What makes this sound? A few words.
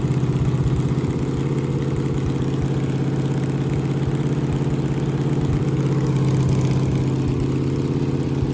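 car engine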